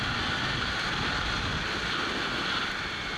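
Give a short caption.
Kawasaki Ninja 300's parallel-twin engine running while riding, under heavy wind and road noise.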